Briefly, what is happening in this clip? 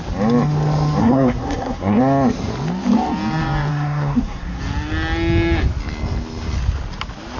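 Hereford cattle mooing over and over: several animals calling at different pitches, their calls overlapping, each call rising and falling in pitch.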